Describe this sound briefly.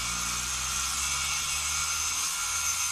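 Angle grinder cutting into a metal light pole: a steady high-pitched whine over a grinding hiss that runs without a break.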